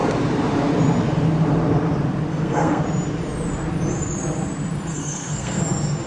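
Refuse truck engine running steadily as the truck moves slowly along the street, with a short hiss about two and a half seconds in and faint high squeaks a little later.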